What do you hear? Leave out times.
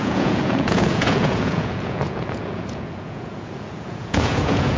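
Aerial firework shells bursting in rapid succession.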